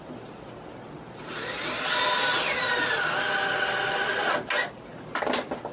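Cordless drill running for about three seconds: its whine rises as it spins up, then drops to a lower, steady pitch as it drives a screw into the wooden frame. A few sharp knocks follow near the end.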